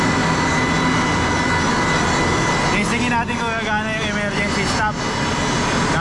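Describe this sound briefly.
Ship's cargo crane's electric motor and hydraulic pump running at full speed, a loud steady hum with a thin high whine on top. The crane starting and running shows that the newly fitted emergency stop relay works.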